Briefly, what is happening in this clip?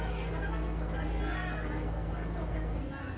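Engine of a small sampan water taxi running steadily under way, a constant low hum.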